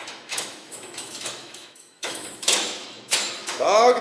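A double door being forced by shoulder and hand: a run of thumps and rattles, louder a little past halfway, as it gives way and swings open. A man's voice starts right at the end.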